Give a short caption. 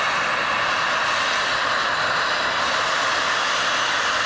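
LNER Gresley A4 Pacific steam locomotive 60019 Bittern moving slowly, with a loud steady roar of escaping steam: the safety valves are blowing off and the cylinder drain cocks are open.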